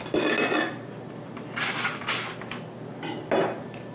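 Metal knife and fork clinking and scraping against a plate while cutting cooked meat, in a few short spells, with a sharp clink about three and a half seconds in.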